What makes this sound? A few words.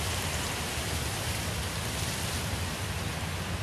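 noise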